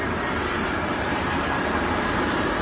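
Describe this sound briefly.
Automatic film-wrapping packaging machine running, giving a steady mechanical noise with no distinct rhythm.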